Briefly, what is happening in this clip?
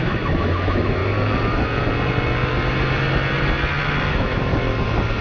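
Motorcycle engine running hard at speed, its pitch rising and stepping with gear changes, over constant wind rush.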